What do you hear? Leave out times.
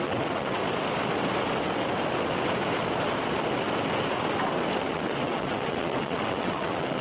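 Cessna 310 twin-engine aircraft rolling down the runway after landing, heard from a camera mounted under the fuselage.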